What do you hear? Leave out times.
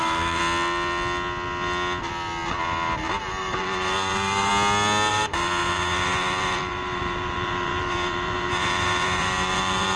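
Single-seater racing car's engine heard onboard, accelerating in several pulls with the pitch climbing and dropping sharply at each upshift.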